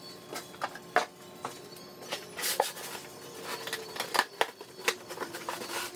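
Boxes of car parts being unpacked: irregular knocks, taps and clatter as parts and cardboard boxes are handled, with a short rustle of packaging, over a faint steady hum.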